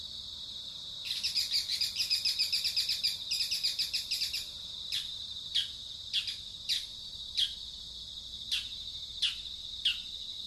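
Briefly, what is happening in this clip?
Outdoor ambience of a steady high insect drone and bird calls.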